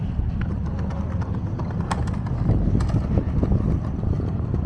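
Skateboards on stone paving: sharp wooden clacks of boards striking the slabs, a few about two and three seconds in and again near the end, over a steady low rumble.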